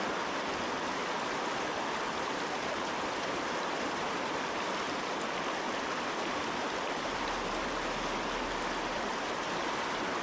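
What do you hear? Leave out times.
River water rushing steadily over a rocky bed.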